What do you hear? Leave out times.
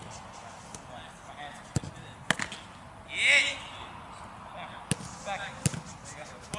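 Footballs struck hard during goalkeeper shooting practice.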